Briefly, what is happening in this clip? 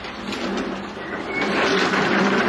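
Walk-behind lawn mower pushed over stone patio tiles, its wheels and housing rattling.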